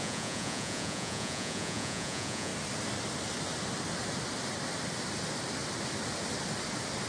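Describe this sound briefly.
Loud, steady rush of a river waterfall, whitewater pouring down over rocks.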